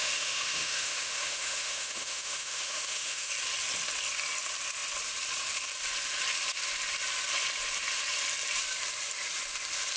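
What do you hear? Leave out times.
Chicken pieces sizzling steadily as they fry in hot oil with ginger and garlic paste in a pot.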